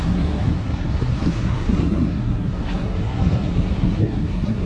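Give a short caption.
Strong wind buffeting the microphone with a steady low rumble, over ocean surf breaking and washing up the beach.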